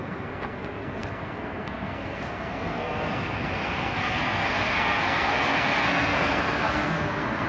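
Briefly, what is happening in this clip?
Electric commuter train running past on the station tracks.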